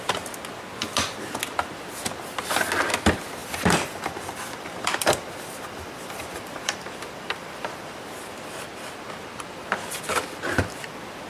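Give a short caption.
Irregular sharp plastic clicks and snaps as the keyboard palm-rest deck of an HP Envy x360 laptop is unclipped and lifted off its base, and its ribbon-cable connectors are worked loose.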